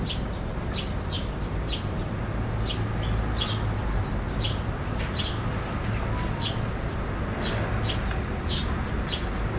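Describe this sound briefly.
Eurasian tree sparrow chirping over and over.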